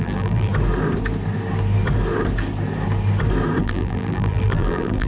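Metal shaper running under cut, its motor humming steadily while the ram strokes back and forth, with a knock about every 1.3 seconds as each stroke reverses and lighter clicks between.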